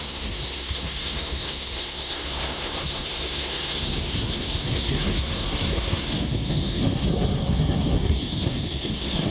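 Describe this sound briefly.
Pressure washer fitted with a rotary turbo nozzle, its jet hissing steadily as it blasts dirt and lichen off 20-year-old roof tiles.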